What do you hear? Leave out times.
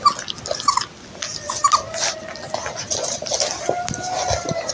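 Nursing puppies squeaking and whimpering faintly in short rising squeaks.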